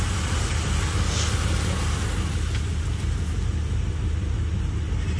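Vehicle engine running steadily, a low even rumble.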